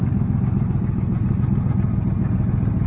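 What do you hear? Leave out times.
1970 Ford F-250 pickup's engine idling steadily.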